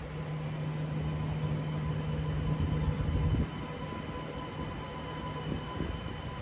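Sydney Metro electric train running in along the platform: a low rumble with a steady electric hum and thin higher whining tones. The rumble grows to its loudest about two and a half to three and a half seconds in, then drops away suddenly.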